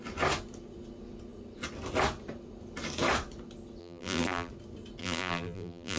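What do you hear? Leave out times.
Cleaver slicing lemongrass stalks into thin rounds on a plastic cutting board.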